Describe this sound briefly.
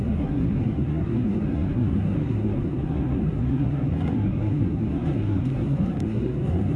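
Steady low roar of engines and rushing air heard inside the cabin of a Boeing 747-400 in flight.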